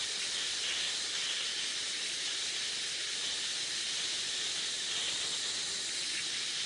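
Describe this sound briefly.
Motorcycle pulling away from a standstill, its engine revving up in a few rising strokes through the first gears.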